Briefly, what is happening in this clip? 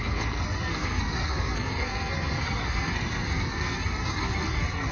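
Ground-level jet fountain: many small water jets spraying up from the paving and splashing back onto the wet stone, a steady rushing splash with a low rumble underneath.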